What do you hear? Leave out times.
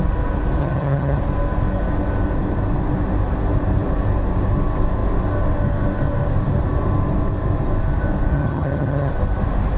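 Orlyval VAL rubber-tyred automated metro running, heard from inside the car.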